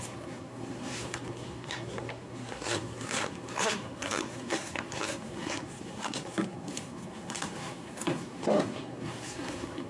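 Fabric rustling and scattered handling clicks as a heavy hoodie and its card tag are moved about, with one louder bump about eight and a half seconds in.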